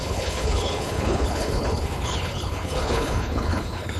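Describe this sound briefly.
Freight train of boxcars and container cars rolling past close by: a loud, steady rumble of steel wheels on the rails.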